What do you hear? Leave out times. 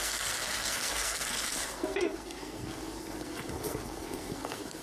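Metal spoons clinking and scraping in a glass bowl as a salad is tossed.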